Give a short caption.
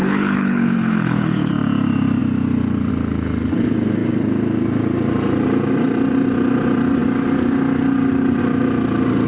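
CFMoto 400NK's parallel-twin engine running through a loud aftermarket slip-on exhaust with no resonator, while riding.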